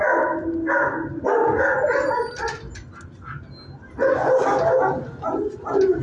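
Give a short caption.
Dogs barking in shelter kennels.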